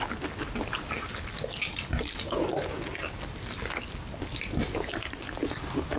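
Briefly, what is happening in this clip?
Close-miked eating: biting and chewing with many sharp crunches.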